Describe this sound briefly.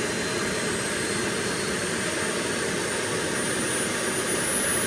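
Pratt & Whitney PW206B2 turboshaft (the #1 engine of an Airbus EC135 helicopter) spooling up on its starter.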